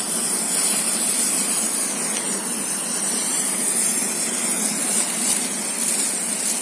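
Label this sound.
smoke charge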